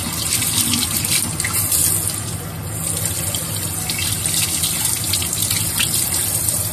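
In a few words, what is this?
running tap water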